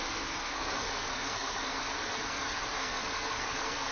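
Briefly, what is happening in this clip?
Twin Perkins T6.354 six-cylinder turbo diesel marine engines running loud and steady.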